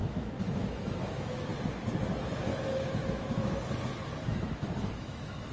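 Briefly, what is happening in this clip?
E231-500 series electric commuter train pulling out and accelerating, its VVVF inverter and traction motors whining with rising pitch over the rumble and clatter of the wheels on the rails.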